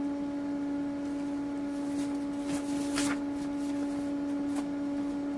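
Steady electrical hum, one pitch near 300 Hz with its overtones, from running bench test equipment; a few soft paper rustles as a printed sheet is handled.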